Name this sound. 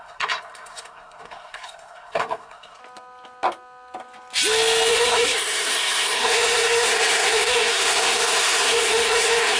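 power sander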